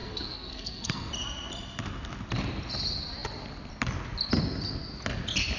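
Basketball shoes squeaking in short, high chirps on a hardwood gym floor, with a basketball bouncing and sharp thuds of play, the loudest about four and a half seconds in.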